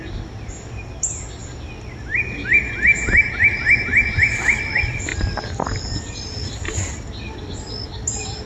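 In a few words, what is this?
songbird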